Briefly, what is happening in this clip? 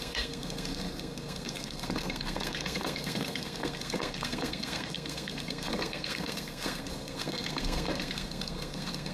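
A spoon stirring and scraping a thick, damp graham-cracker crumb mixture in a glass bowl, with irregular light knocks of the spoon against the glass.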